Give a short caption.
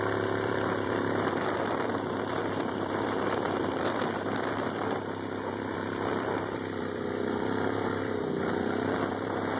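Mud boat's tiller-steered mud motor running steadily at speed while towing a rider, over water spray rushing along the hull.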